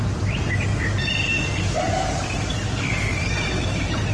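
Steady low background hum with scattered short, high chirping calls, like birds, and one lower short call about two seconds in.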